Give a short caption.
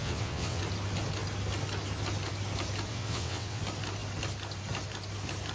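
Zipper slider assembly machine running, its vibratory bowl feeder giving a low steady hum while the metal zipper puller tabs rattle and clatter inside it in a dense run of small clicks.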